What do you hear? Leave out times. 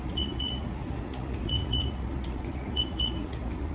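Handheld infrared thermometer beeping as it takes readings of the pizza oven stone.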